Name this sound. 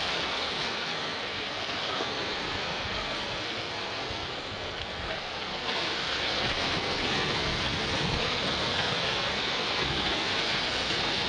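ocean waves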